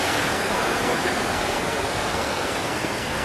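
Tsunami floodwater rushing across the ground among palm trees, a steady rushing noise.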